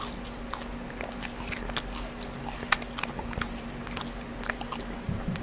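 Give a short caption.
Close-miked chewing of crinkle-cut French fries: many irregular small clicks and crunches of the mouth.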